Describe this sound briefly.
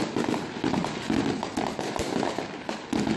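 Fireworks going off.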